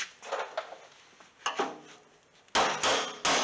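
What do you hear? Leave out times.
Repeated bursts of hammering on the sheet steel of a car's radiator support while its spot-welded seams are split.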